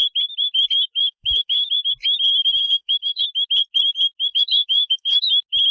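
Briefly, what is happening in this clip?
A flock of white-headed munias calling together: many rapid, high chirps overlapping almost without pause.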